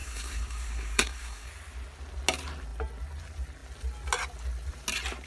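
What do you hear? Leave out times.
Metal spatula scraping and clinking against a steel wok during stir-frying, with hot oil sizzling under the strokes.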